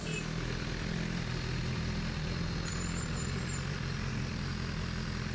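BMW motorcycle engine running at steady low revs while the bike rolls slowly along, an even engine hum under a steady rushing hiss.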